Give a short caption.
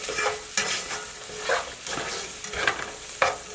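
Diced red onion sizzling as it sautés in melted butter in a nonstick pan, with a spatula scraping and stirring it in irregular strokes.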